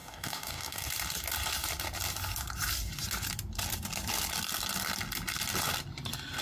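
Clear plastic kit bag crinkling and rustling as it is handled and opened and the decal sheets are pulled out of it, in irregular fits with short pauses.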